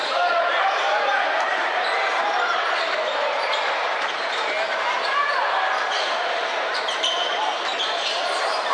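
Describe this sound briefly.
Basketball being bounced on a hardwood court during play, with scattered knocks of the ball, under the voices of players and spectators, all echoing in a large sports hall.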